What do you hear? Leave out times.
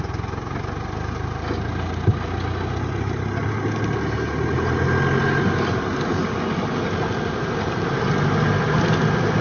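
Safari vehicle's engine running as it drives, the engine note shifting up and down a few times.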